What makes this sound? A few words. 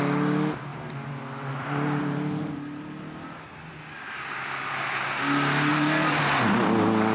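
car engine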